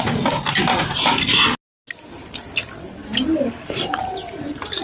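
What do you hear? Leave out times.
People eating with their hands from a steel plate: wet chewing and lip smacks, with quick small clicks of fingers working rice and fish curry.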